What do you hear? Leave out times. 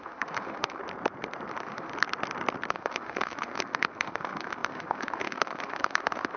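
Heavy rain: a steady rush of downpour and wet-road noise, with many sharp raindrop hits on the bike-mounted camera's housing.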